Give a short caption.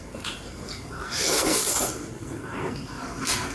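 A person slurping instant noodles from soup, two long slurps.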